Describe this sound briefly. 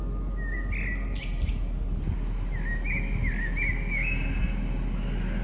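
Goats bleating.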